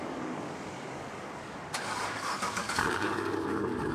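2021 Chevrolet Camaro 1LE starting up through its AWE Track Edition exhaust: the starter cranks about two seconds in, the engine catches a second later with a sudden loud blip, then settles into a steady idle.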